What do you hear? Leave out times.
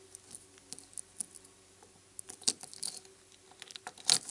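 Handling noise from a polymer clay mirror charm on a metal key ring.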